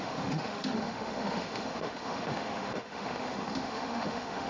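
Wooden chopsticks stirring ramyeon noodles in a metal camping pot, knocking irregularly against the pot's sides about seven times. Underneath is the steady hiss of the pot boiling on a portable gas stove.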